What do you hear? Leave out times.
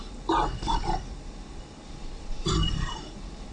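A person's voice making short non-word vocal sounds in several brief bursts with pauses between them.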